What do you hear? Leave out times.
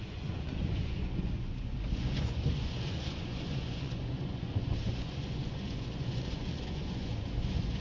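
Heavy rain hitting a moving car's roof and windscreen, heard from inside the cabin, with scattered sharp raindrop ticks. Underneath is the steady low rumble of the car and its tyres on the wet road.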